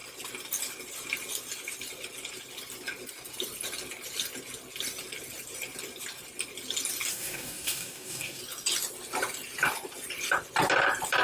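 Deli turkey slices sizzling faintly on a hot griddle, a light hiss with many small pops. A little past halfway through, a spatula scrapes and taps against the griddle plate in a brief cluster of louder strokes.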